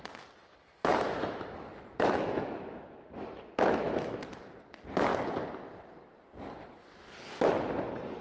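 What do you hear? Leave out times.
Aerial fireworks bursting overhead.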